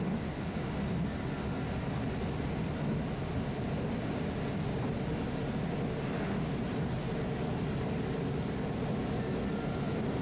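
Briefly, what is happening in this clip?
KiHa 75 diesel railcar under way, heard from inside the car: steady hum of its Cummins diesel engine mixed with continuous wheel and rail running noise.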